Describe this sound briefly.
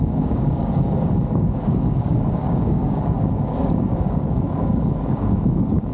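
Wind buffeting the microphone in an open-top Jeep on the move, over a steady low rush of road and engine noise.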